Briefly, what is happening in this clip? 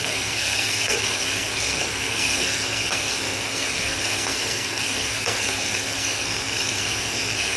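Chopped onions and tomatoes sizzling as they fry in a stainless steel pan, while a metal spoon stirs them with occasional sharp clinks against the pan.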